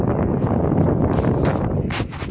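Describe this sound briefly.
Wind buffeting the phone's microphone: a loud, steady rushing that starts suddenly and holds throughout.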